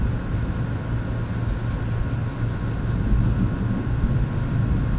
Soundscapes > Urban
250818 230417 PH Thunderstorm in the night
Thunderstorm in the night. I made this recording at about 11:15PM, from the porch of a house located at Santa Monica Heights, which is a costal residential area near Calapan city (oriental Mindoro, Philippines). Apart from the crickets and the neighbour’s air conditioner, you will hear a thunder storm coming, with some deep and long thunder rolls, some rain, as well as the fog horn of a ship living the city harbour (at #2:16), some vehicles passing by in the street, a party in the neighbourhood, and dogs barking in the distance. Recorded in August 2025 with a Zoom H5studio (built-in XY microphones). Fade in/out applied in Audacity.